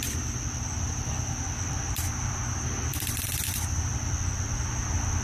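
Steady high-pitched chorus of crickets and other night insects, with a few single sharp clicks and a short rapid run of clicks about three seconds in, over a low steady rumble.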